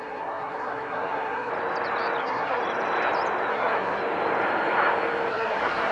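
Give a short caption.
Airbus A330-300 airliner's twin General Electric CF6-80E1 turbofans on final approach with gear down.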